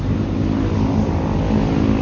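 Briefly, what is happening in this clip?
Street traffic below.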